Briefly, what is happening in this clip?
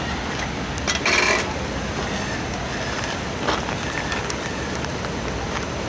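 MAN V8 heavy-haul truck and multi-axle trailer rolling slowly under a heavy load: a steady low rumble with crackling from the tyres and running gear.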